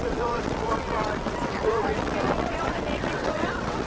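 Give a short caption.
Wind buffeting the microphone, with many voices calling and chattering at once in the background.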